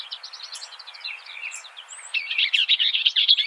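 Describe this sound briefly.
A songbird singing in phrases of fast repeated notes and trills, with short pauses between phrases.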